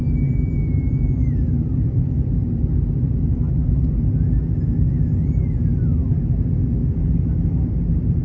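Airliner cabin noise in flight: a loud, steady rumble of the engines and airflow, heard from a window seat during the descent to land.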